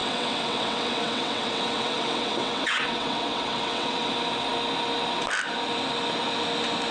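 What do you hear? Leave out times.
TIG welding arc on a stainless steel brewing tank, filling a small hole with filler rod.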